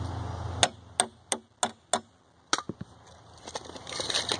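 Hammer tapping the nails of a Granberg chainsaw-mill rail bracket into the end grain of a log: about six sharp taps, roughly three a second, then a brief rattle near the end.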